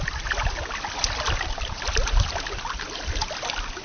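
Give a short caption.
Small waves lapping and splashing in irregular little slaps.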